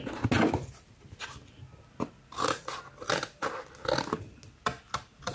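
Cardboard being handled and bent by hand, making irregular short crackles and taps, loudest in the first second.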